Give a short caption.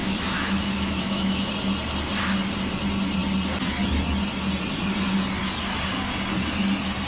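A high-velocity pet dryer blowing air through its ribbed hose onto a wet toy poodle's coat, running steadily with a constant low hum.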